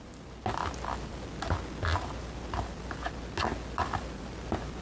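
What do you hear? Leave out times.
Metal spoon scraping chili out of a black plastic container onto a plate.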